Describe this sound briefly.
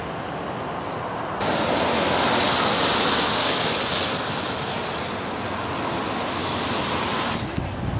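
Outdoor wind and road noise: a steady rumble.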